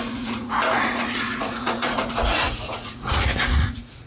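Hampton Bay Littleton ceiling fan giving a steady hum, under scattered clicks, rustles and a few low thumps near the end from the camera being handled and moved.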